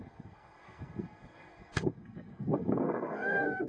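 A game of catch with a tennis ball: a single sharp knock about two seconds in, then loud rustling handling noise as the person filming moves, and a woman's high-pitched squeal held near the end.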